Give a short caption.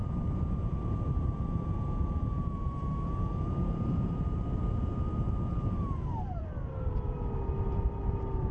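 Electric motor and propeller of an Apprentice S 15e RC plane whining in flight, with wind rushing over the camera strapped under the fuselage.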